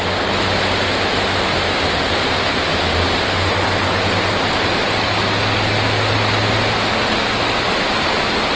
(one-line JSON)
{"title": "福南橋, Nanzhuang Township - stream sound", "date": "2017-09-15 09:17:00", "description": "stream, On the bridge, Lawn mower, Binaural recordings, Sony PCM D100+ Soundman OKM II", "latitude": "24.58", "longitude": "120.99", "altitude": "255", "timezone": "Asia/Taipei"}